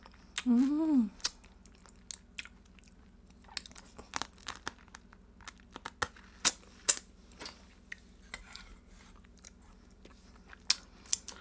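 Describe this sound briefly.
Close-miked eating of spicy seasoned cockle (blood clam) meat: wet chewing and mouth smacks with scattered sharp clicks.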